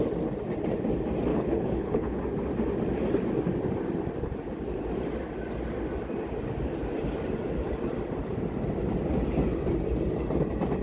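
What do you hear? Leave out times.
New York City Subway R46 cars rolling into the station, wheels clacking over rail joints with a little wheel squeal.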